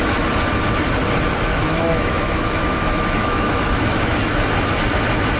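Steady engine and road noise inside the cab of a camper van driving along at road speed.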